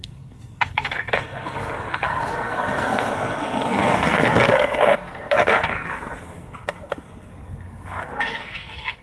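Skateboard wheels rolling on asphalt, growing louder to a peak about four to five seconds in and then fading, with a few sharp knocks along the way.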